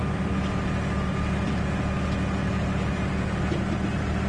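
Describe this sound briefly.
Valtra T174D tractor's six-cylinder diesel engine running steadily under load while it pushes a front-mounted snow plough through deep snow, with a faint whine and scattered knocks.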